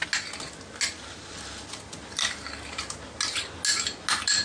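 Metal spoon clinking against a bowl and a steel mixer jar while ice cream is scooped into the jar: about ten scattered clicks, coming closer together in the second half.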